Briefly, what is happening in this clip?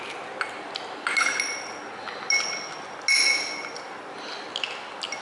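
Metal spoon clinking and scraping against a ceramic bowl: a string of light taps, each with a short ringing note.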